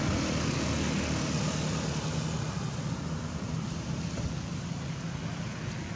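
Steady rumble of a running motor-vehicle engine with a broad hiss, easing off slightly toward the end.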